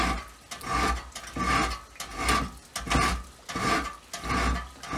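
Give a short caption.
Back-and-forth scraping strokes of a hand tool working a part of a metal lamp.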